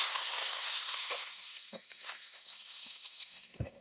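Butter sizzling in a hot straight-sided sauté pan (sautoir), the hiss starting strong and fading gradually over a few seconds. A light knock near the end.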